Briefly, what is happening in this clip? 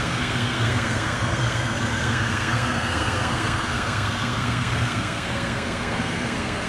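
Diesel tanker truck's engine and delivery pump running steadily while fuel is pumped through the hose into a yacht's tank.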